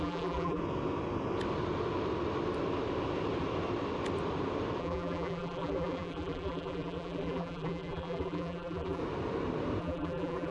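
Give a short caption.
Airbus A340-300 jet engines running steadily as the airliner taxis.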